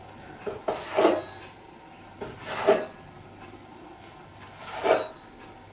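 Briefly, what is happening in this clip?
A steel bench scraper chopping down through soft dough and scraping on a wooden cutting board.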